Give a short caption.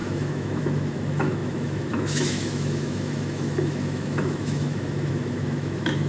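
Minced beef cooking in a stainless steel frying pan, stirred and scraped with a spatula: short scrapes and knocks against the pan.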